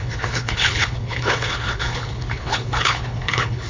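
Irregular small clicks and crinkles of a carded plastic blister pack being worked open by hand to free a small nail polish bottle, which is hard to get out.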